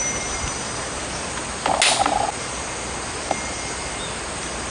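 Small metal bell on a hanging dreamcatcher ringing and fading out, followed by a single sharp tap about two seconds in.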